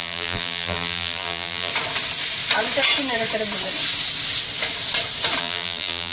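Potato pieces sizzling in hot oil in a metal kadai while a metal spatula stirs them, scraping and knocking against the pan several times over a steady frying hiss.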